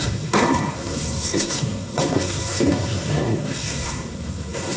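Ground onion paste sizzling in hot oil in a stainless steel kadhai while a steel ladle stirs and scrapes it around the pan. This is the onion being fried for a tadka.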